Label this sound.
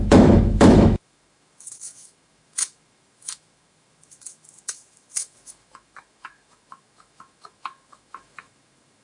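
knocking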